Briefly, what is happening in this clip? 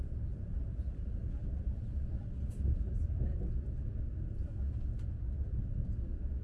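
Steady low rumble of an Alfa Pendular electric tilting train running at speed, heard from inside the passenger cabin.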